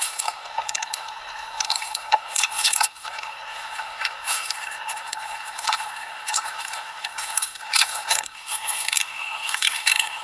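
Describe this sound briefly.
Bar clamps, a steel square and pine strips being handled on a workbench: scattered clicks, taps and light knocks.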